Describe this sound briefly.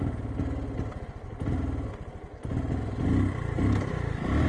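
Bajaj Boxer 150's single-cylinder four-stroke engine being started.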